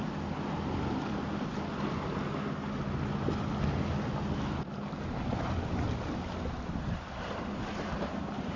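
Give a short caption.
Wind buffeting the microphone over open water, with a steady low engine hum from a motor boat running throughout.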